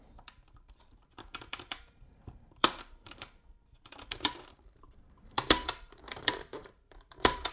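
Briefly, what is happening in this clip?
Piano-style transport keys of an Atari 410 program recorder pressed and released by hand, giving irregular sharp plastic clicks and clunks as the tape mechanism latches and releases. The mechanism is being tested after new belts were fitted.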